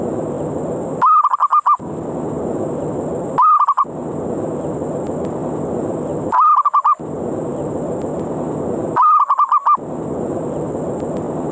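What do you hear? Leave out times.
Zebra dove (perkutut) calling.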